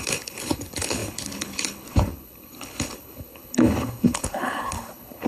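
Cardboard box and plastic bubble-wrap packaging being handled and pulled at: irregular crinkling, rustling and sharp clicks, with a quieter pause in the middle. A single loud thump comes about three and a half seconds in.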